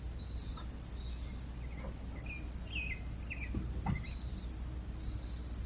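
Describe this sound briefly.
Crickets chirping.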